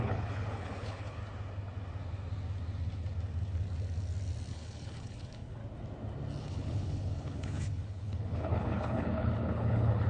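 A motor yacht's engines drone steadily under rushing water and wind noise, which swell near the start and again about eight and a half seconds in.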